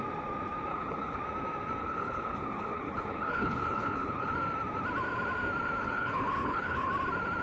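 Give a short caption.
Toei 5300 series electric train running at speed.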